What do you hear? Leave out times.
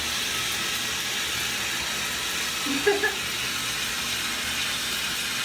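Shower running steadily, its spray falling on a person rinsing off in a tiled shower stall.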